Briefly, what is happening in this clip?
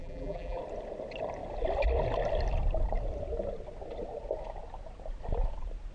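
Muffled underwater sound recorded by a GoPro Hero inside its waterproof housing, submerged in river water: a dull rushing of the water around the housing.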